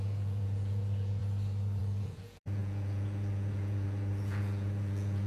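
A steady low hum with overtones, which breaks off for a moment about two and a half seconds in and then resumes.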